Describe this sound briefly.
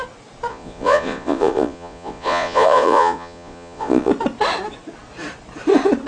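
People giggling and laughing in short, broken bursts with pauses between them.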